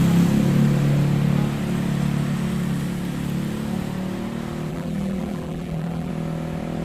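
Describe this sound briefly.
Car engine idling with a steady low hum.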